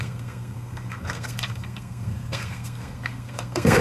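Handling noise from carded Hot Wheels blister packs being taken out of the case and set down: scattered soft plastic-and-card clicks and rustles, with a louder knock near the end. A steady low hum runs underneath.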